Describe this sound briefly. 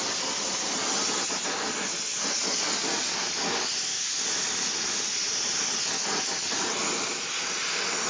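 Gas ring burner hissing steadily as it heats a large bronze ring up to soldering temperature.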